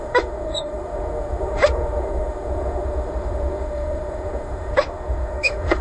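Peregrine falcon giving short, sharp single call notes, five in all and irregularly spaced, with two closer together near the end, over a steady low hum.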